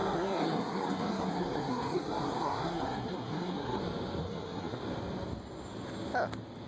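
Fire ladder truck's engine running as the truck drives away, its sound fading gradually over several seconds amid street traffic noise.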